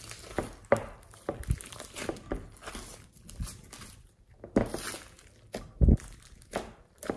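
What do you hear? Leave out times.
Hands squishing, folding and stretching a large mass of soft slime mixed with foam beads: irregular wet squelches and short pops.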